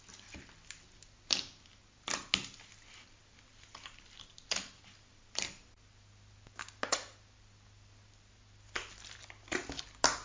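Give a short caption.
Hands squeezing and kneading crunchy slime: a crust of tiny pink beads on teal slime cracking under the fingers.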